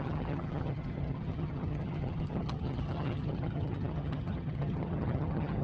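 Strong wind buffeting a camera microphone at racing speed, over the irregular drumming of galloping horses' hooves on turf. A single sharper click about two and a half seconds in.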